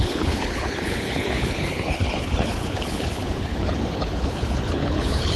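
Wind buffeting the microphone over a steady outdoor rushing noise, with a few faint knocks.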